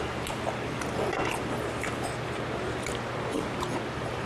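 Close-up eating sounds: chewing and mouth sounds with scattered light clicks of a metal spoon against the stew pot and bowl, over a low steady hum.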